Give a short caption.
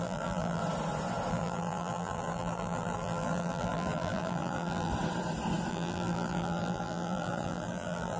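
A GrillGun propane torch burning steadily, its flame aimed into lump charcoal in a kettle grill to light the coals. It gives a loud, even rush of flame.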